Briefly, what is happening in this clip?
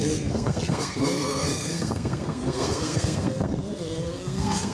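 Several 85cc two-stroke motocross bikes revving hard and accelerating past on a dirt track, their engine pitch rising and falling over one another as they go by.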